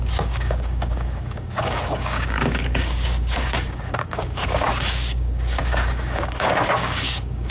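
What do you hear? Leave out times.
Paper pages of a handmade journal being turned and smoothed by hand: a run of short paper rustles and flicks at uneven intervals.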